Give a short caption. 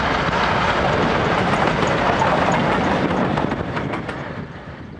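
A steam train passing close by.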